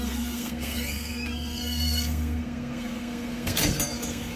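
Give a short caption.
A door latch clicking and a door's hinges squeaking in several drawn-out creaks as it swings, over a steady low hum.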